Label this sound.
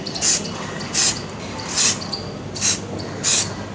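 spray paint can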